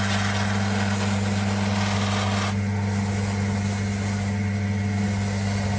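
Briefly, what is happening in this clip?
Cobbler's finishing machine running with a steady electric motor hum, as a studded Dainite rubber sole is pressed against its spinning wheels.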